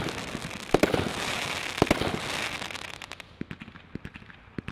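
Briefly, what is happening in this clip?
Category 3 high-noise fireworks firing shot after shot in rapid succession: launches and loud bursts with crackle.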